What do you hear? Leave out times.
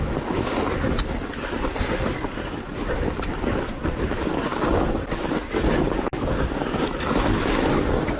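Electric mountain bike riding down a snowy trail: tyres crunching through snow, the bike rattling and knocking over bumps, and wind on the microphone.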